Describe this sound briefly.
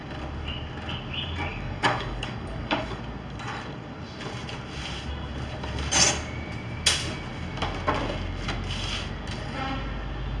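Paper pattern sheets being handled on a wooden table: scattered rustling and sliding.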